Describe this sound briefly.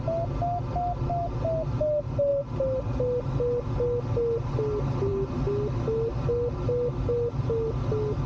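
Glider's audio variometer tone over steady airflow noise in the cockpit.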